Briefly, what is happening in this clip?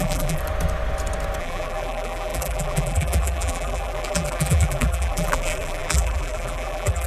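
Typing on a computer keyboard.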